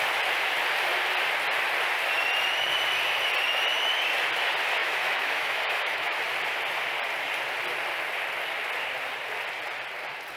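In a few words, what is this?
applause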